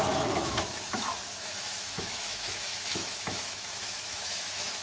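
Minced meat, tomato paste and green peppers sizzling in a frying pan while a wooden spatula stirs them, with a steady sizzle and a few short scrapes and knocks of the spatula against the pan.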